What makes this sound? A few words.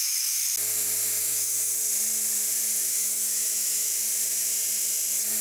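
belt grinder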